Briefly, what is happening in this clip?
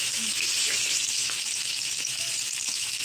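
Spice-coated surmai (kingfish) steaks shallow-frying in hot oil in a pan: a steady sizzle full of small crackles and pops.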